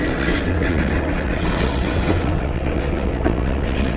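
Freight train cars, tank cars and boxcars, rolling past on the rails: a steady low rumble of wheels on track, with a few faint clicks over the rail joints.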